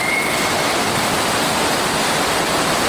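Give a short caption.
Steady rush of a waterfall.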